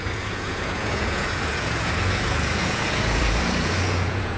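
A vehicle passing by: a steady rumble and road noise that builds to its loudest about halfway through and eases off near the end.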